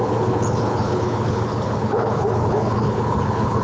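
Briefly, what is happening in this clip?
Steady low rumble of the approaching train.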